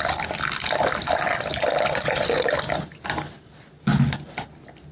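Water poured in a thin stream into a glass bowl of semolina and yogurt, splashing as a spoon stirs it; the pouring stops about three seconds in, leaving a few short stirring sounds and a sharp click of the spoon in the bowl.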